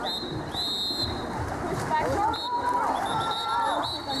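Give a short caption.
Spectators shouting and cheering.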